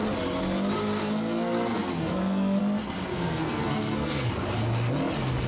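Ford Escort MkI rally car's engine heard from inside the cockpit, revving up and down as it is driven hard, with a brief lift off the throttle about two and a half seconds in.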